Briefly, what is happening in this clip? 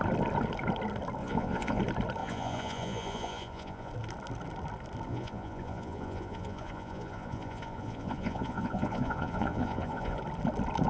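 A scuba diver breathing through a regulator, heard underwater through a GoPro housing.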